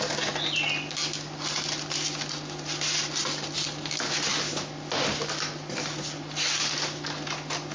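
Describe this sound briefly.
Cardboard box of a wireless microphone set being handled and opened: rustling, scraping and knocking of cardboard and packaging.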